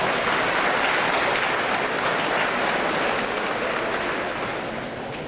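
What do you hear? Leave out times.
Audience applauding.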